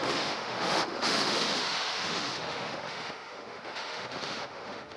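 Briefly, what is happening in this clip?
Husqvarna TE310's single-cylinder four-stroke engine running hard through dune sand, mixed with heavy wind rush on the camera microphone.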